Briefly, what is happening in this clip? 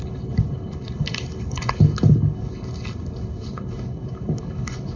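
Frozen ice cubes being pressed out of a soft silicone honeycomb ice tray: scattered crackles and creaks as the ice breaks free of the cells.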